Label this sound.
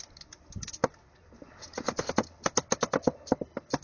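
ratchet wrench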